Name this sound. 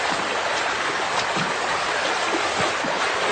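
river water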